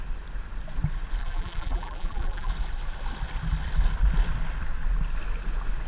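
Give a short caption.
River water running fast over a rippling, stony riverbed around a whitewater kayak as it is paddled downstream, with paddle strokes splashing in the water and irregular low thumps.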